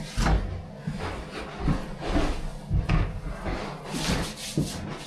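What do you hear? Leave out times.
Irregular knocks and bumps.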